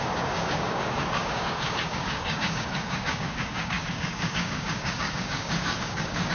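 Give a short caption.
Victorian Railways J-class steam locomotive J549 and its train of goods wagons and wooden carriages passing at speed, the engine working and the wheels running steadily.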